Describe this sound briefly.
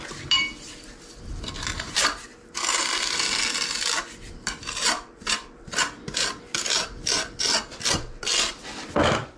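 Steel putty knives scraping and working thinset mortar: a run of short scrapes, one after another, with two longer scraping passes and a sharp knock.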